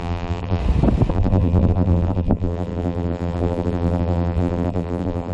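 Wind rumbling on the microphone outdoors: a steady low rumble with a noisy hiss above it. A cluster of crackles comes about a half to two and a half seconds in.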